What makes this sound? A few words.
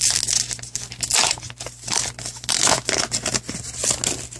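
card pack wrapper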